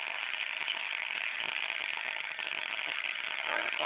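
John Deere 4720 compact tractor's diesel engine running steadily while it holds a stump up in its loader bucket, heard faintly as an even, hissy drone with no clear rhythm. A faint voice comes in near the end.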